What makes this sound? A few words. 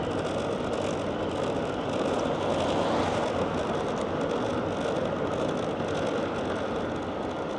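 road noise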